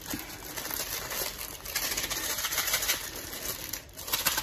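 Small clear plastic jewelry bag crinkling and rustling as it is handled and opened by hand, a busy run of quick crackles.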